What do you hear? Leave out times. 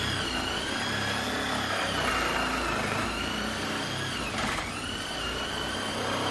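Cordless power tool cutting through a four-inch bulkhead fitting on a tank stand. It runs steadily with a whine that wavers in pitch as the blade bites.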